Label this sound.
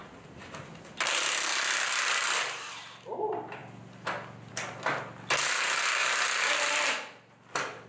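impact wrench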